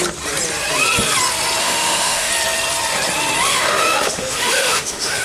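Radio-controlled rock crawler truck's electric motor and gear drive whining as it crawls over rocks, the pitch rising and falling with the throttle and easing off briefly twice.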